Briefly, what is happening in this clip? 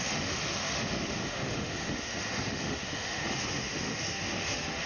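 Six-wheeled trial truck's diesel engine working hard under load as the truck climbs a steep dirt slope, a steady heavy drone.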